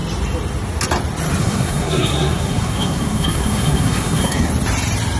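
Steady low rumble of street traffic around a roadside grill stall, with one sharp metallic click, like tongs striking the grill, about half a second in.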